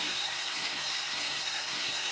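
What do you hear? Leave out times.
Motorised drain-cleaning machine running steadily while clearing a kitchen drain line clogged with grease.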